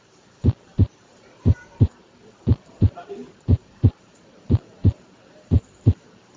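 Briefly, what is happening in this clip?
A child's normal heart sounds heard through a stethoscope: a steady lub-dub.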